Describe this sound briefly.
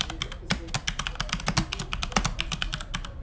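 Rapid typing on a computer keyboard.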